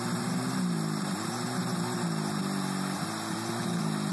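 Diesel jet ski engine running out on the water, faint, its pitch rising and falling as it changes speed.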